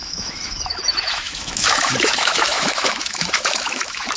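Irregular splashing and slapping of water at the surface, starting about one and a half seconds in and loudest soon after, as a hooked trout thrashes while being brought in to land.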